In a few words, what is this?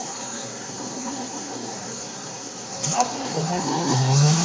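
pickup truck engine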